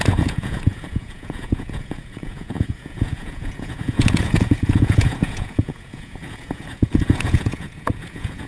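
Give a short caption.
Mountain bike riding fast over a rough dirt singletrack, heard from a camera on the rider: a continuous rattle and clatter of the bike and tyres over bumps, with irregular sharp knocks and several louder clusters of jolts.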